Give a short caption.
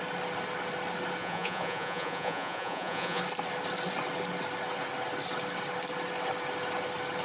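Induction cooktop running with a steady hum under a frying pan of oil and batter, with faint sizzling from the pan.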